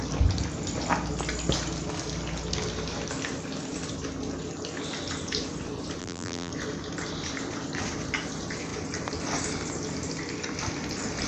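A litter of three-week-old puppies lapping and slurping a wet mash of milk and cottage cheese from a shared dish, a steady run of small wet smacks and clicks.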